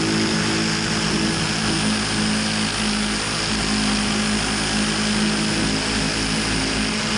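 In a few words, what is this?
reciprocating saw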